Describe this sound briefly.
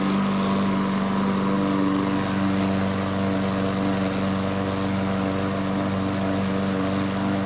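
Gas walk-behind lawn mower engine running steadily and loudly at cutting speed while the mower is pushed through grass.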